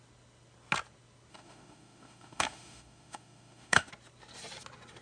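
Hard plastic phone case frame being handled: a few sharp plastic clicks and taps spread about a second apart, the loudest about three and a half seconds in, with a soft brief rustle just after it.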